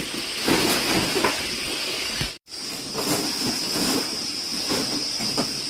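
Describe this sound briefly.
Steady high-pitched insect chorus, with irregular rustling and light knocks of clothes and a plastic bag being rummaged through.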